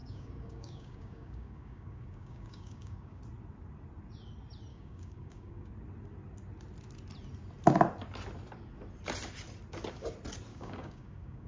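Stationery handled on a desk: a sharp knock as something is set down about eight seconds in, then a couple of seconds of paper shopping bag rustling and crinkling. Faint bird chirps in the background in the first half.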